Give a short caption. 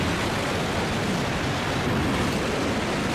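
Tohoku Shinkansen E5/H5-series and E6-series bullet trains passing through at high speed close to the platform, a loud continuous rush of air and wheel noise.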